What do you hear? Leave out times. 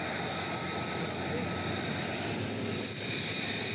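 P-51 Mustang's piston V-12 engine running at a low idle as the fighter taxis, a steady rumble under a constant high-pitched whine.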